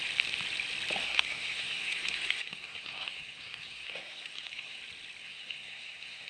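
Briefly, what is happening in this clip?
Rushing river water heard underwater: a steady crackling fizz with scattered sharp ticks.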